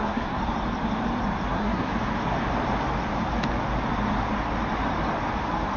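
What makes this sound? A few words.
diesel locomotive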